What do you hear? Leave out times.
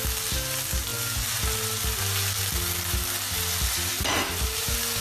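Diced potatoes, carrots and red peppers sizzling as they sauté in oil in a frying pan, stirred with a silicone spatula and tossed in the pan. A few sharp knocks sound over the sizzle.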